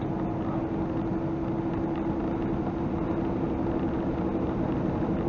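A semi-truck's engine drones steadily under tyre and road noise at highway speed, heard inside the cab.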